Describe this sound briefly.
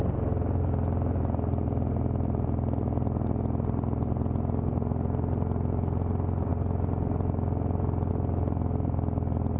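Triumph Thunderbird motorcycle engine heard from the rider's seat, pulling away and accelerating with its pitch climbing.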